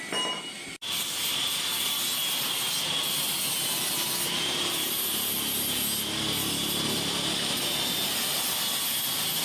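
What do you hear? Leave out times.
Metal being worked on a motorcycle muffler pipe.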